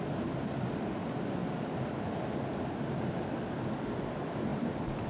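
Stream water rushing steadily over rocks, with a few light clicks near the end.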